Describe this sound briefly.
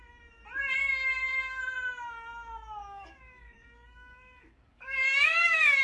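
Cats yowling in a hostile standoff: four long, wavering, drawn-out yowls.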